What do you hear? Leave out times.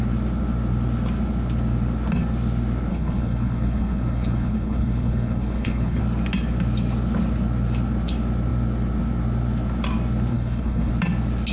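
Spoon knocking and scraping against the stainless steel inner pot of an Instant Pot while scooping hog maw from the sauce: a handful of short, sharp clicks spread out over a steady low hum.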